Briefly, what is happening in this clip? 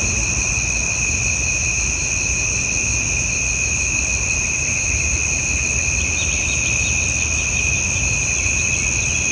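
Steady summer night chorus of crickets and other insects: several high-pitched trills at different pitches run together without a break.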